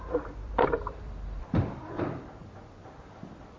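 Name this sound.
camera handling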